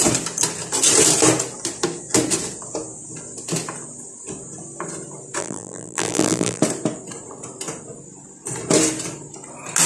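Irregular clicks, knocks and rattles of hands working inside a desktop computer case, seating a RAM stick and plugging in connectors, with a few sharper knocks spread through.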